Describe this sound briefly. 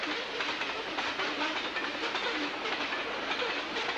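Freight train of tank cars rolling past close by: steady rumble with fast clatter of wheels over rail joints.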